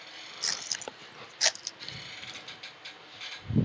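Foil trading-card pack wrapper crinkling and tearing in hands, with brief sharp crackles about half a second in and a louder one about one and a half seconds in. Near the end comes a short low hum from a voice.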